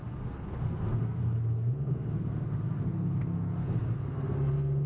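Fifth-generation Camaro SS 6.2-litre V8, with full bolt-ons and a fresh tune, pulling under acceleration, heard from inside the cabin. The engine note dips right at the start and again about four seconds in, then comes back louder.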